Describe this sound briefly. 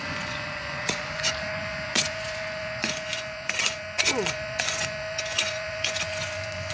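Handheld metal-detector pinpointer beeping in fast bursts as it is pushed into the dug soil, signalling a metal target, with clicks and scrapes of a digging tool in dirt and stones. A faint steady tone runs underneath.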